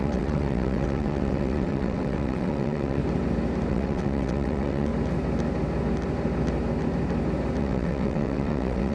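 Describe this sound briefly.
Heavy diesel semi-truck engine idling steadily, a constant low hum that does not change.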